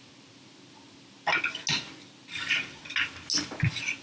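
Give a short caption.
Plastic clips clicking and tapping against each other and the glass bowl as they are pinched open and clipped onto its rim: about a dozen light, separate clicks with short pauses between them.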